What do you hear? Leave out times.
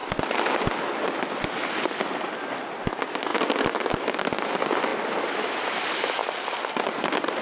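Aerial fireworks display: dense, continuous crackling of bursting shells.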